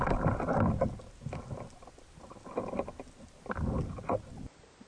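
Water splashing and sloshing around a freediver at the sea surface, heard on a camera at the waterline, in irregular bursts. It stops abruptly near the end.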